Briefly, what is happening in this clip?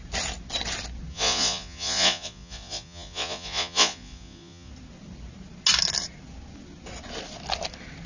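Loose metal screws and bolts clinking and rattling in a plastic tub as a hand rummages through them, a busy run of clicks that thins out.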